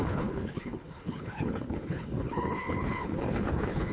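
Riders on a swinging fairground ride screaming and shouting, with rushing wind on the microphone strongest in the first second; one long, held scream comes about two and a half seconds in.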